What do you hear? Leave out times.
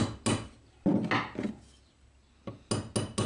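Small hammer tapping rapidly on a steel workpiece clamped in a bench vise, each tap sharp and ringing. A few scattered knocks come first.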